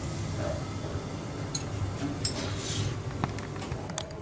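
A covered kadhai of masala gravy cooking on a gas burner: a low steady hum with a few faint ticks and pops spread through it.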